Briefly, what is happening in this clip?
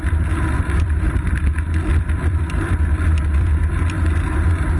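Steady rumble of wind and road vibration picked up by a GoPro Hero 2 camera mounted on the seat post of a moving bicycle, loudest in the deep low end and unbroken throughout.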